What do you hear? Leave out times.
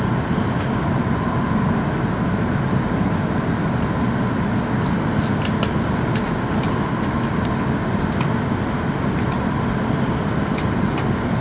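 Steady rumble and hiss inside the cabin of an E5 series Shinkansen running on the line.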